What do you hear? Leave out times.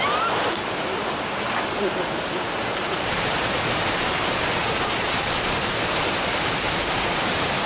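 Steady rushing noise of flowing hot-spring water.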